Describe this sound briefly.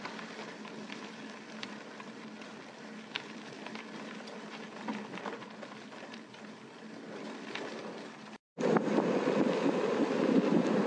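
Riding noise from a moving gravel bike: wind rushing over the microphone.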